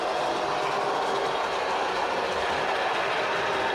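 Gauge 1 model diesel locomotive and its coaches running on the track: a steady mechanical running hum with the wheels rolling over the rails.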